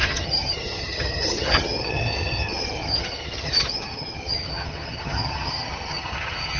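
Radio-controlled model excavator's electric motor whining, rising and falling in pitch as the boom and bucket move, with a few light knocks as dirt drops from the bucket into the model dump truck's bed.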